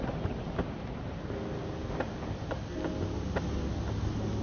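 Outboard-driven flats boat underway: wind rushing over the microphone and water hissing along the hull, with a steady low engine drone that firms up about halfway through. Scattered sharp ticks cut through the rush.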